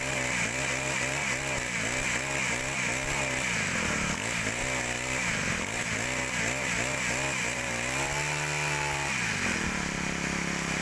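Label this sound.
brush cutter engine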